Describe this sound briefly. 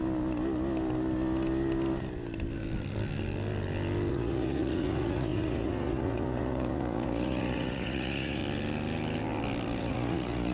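Onboard sound of a small moped-class dirt bike engine run hard on a dirt track, its note rising and falling with the throttle.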